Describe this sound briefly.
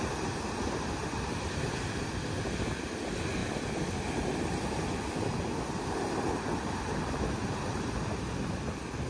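Atlantic surf: waves breaking and foam washing up a sand beach in a steady, unbroken rush that swells and eases gently. The sea is rough ahead of a storm.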